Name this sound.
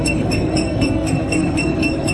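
laser machine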